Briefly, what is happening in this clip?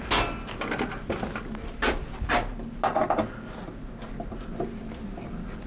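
Hands fitting parts back onto a motorcycle's dash and tank console: scattered metal clinks and knocks, a few at a time.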